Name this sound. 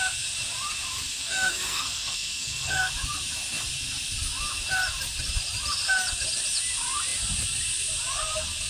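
animal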